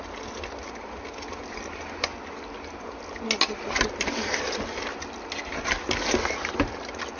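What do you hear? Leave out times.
Onions cooking in water in a pot on the stove: a steady hiss with a few scattered clicks.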